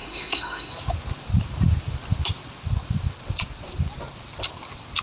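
Close-up chewing of food with the mouth closed: soft, irregular low munching with several sharp wet mouth clicks spaced through it.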